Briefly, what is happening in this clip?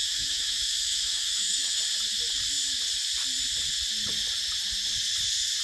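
Steady, high-pitched drone of an insect chorus, unbroken, over a low rumble.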